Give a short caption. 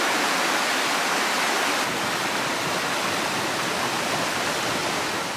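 Rocky mountain stream rushing over boulders: a steady, full hiss of flowing water.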